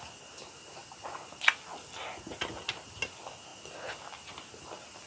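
Close-miked chewing of a mouthful of rice, eaten by hand, with soft ticks and clicks as fingers gather rice on a steel plate. A sharp click stands out about one and a half seconds in.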